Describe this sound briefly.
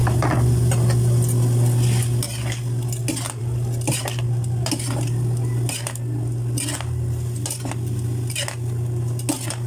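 Metal spatula and tongs scraping and clinking against a metal wok as rice vermicelli noodles are stir-fried, with the noodles sizzling in the pan. A steady low hum runs underneath.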